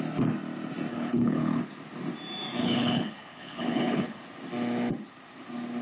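Icom IC-7410 receiver audio as the tuning dial sweeps the AM broadcast band: static and humming tones come and go in short stretches, broken by sharp clicks as signals are tuned past.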